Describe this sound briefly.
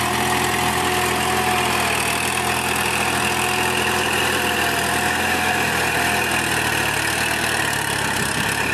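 Kubota farm tractor diesel engines running steadily under load, pulling disc plows through a flooded rice paddy.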